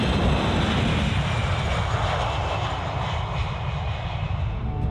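KC-135 Stratotanker's four turbofan jet engines running at high power as the tanker lifts off and climbs away. A loud jet roar with a high whine, easing off a little as it pulls away.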